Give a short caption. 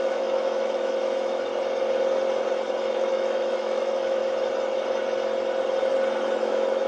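Milling machine side-milling a metal block with an end mill.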